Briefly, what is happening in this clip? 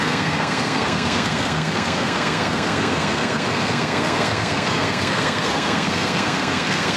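Freight train's loaded flatcars rolling past close by: a steady, loud rumble of steel wheels on the rails.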